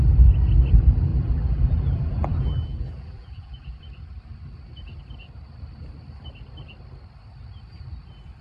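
Twin turboprop engines of a Beechcraft King Air C90A droning with a steady propeller hum, which drops away sharply about three seconds in. Faint open-air ambience follows, with a high chirp repeating about once a second.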